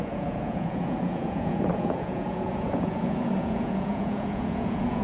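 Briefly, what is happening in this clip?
Sotetsu 8000 series electric train, re-equipped with a Hitachi IGBT VVVF inverter, pulling out of the station.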